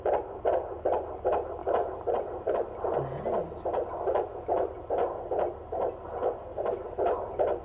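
Unborn baby's heartbeat picked up by a handheld fetal Doppler and played through its speaker: a fast, even pulse of about three beats a second, which the midwife calls perfect.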